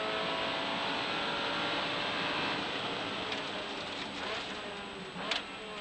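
Ferrari 360 Challenge's V8 engine heard from inside the car over road and tyre noise, its note slowly falling as the car slows for a chicane. A brief sharp knock comes about five seconds in.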